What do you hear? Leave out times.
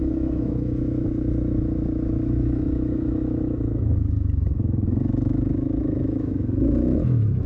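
Dirt bike engine running while riding a trail, its revs rising and falling with the throttle.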